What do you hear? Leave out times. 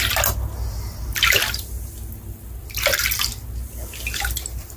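Water splashing and sloshing as a plastic gold pan is dipped and swirled in a tub of muddy water, washing sediment out over the rim.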